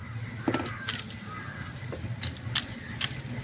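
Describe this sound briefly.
Low steady mechanical hum with scattered light clicks and knocks.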